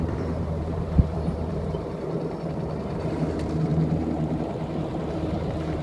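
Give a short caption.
Steady engine drone, a low hum that swells and fades.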